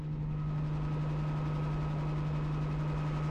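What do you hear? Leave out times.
Bell 47 helicopter in flight, heard from inside its bubble cabin.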